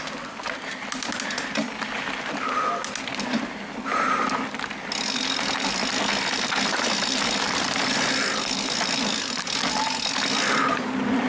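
Bicycle rattling over a rough dirt forest trail, with sharp clicks and knocks from bumps and a steady mechanical ticking that gets louder about halfway through.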